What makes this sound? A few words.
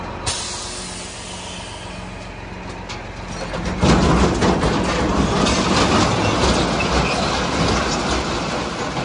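dump truck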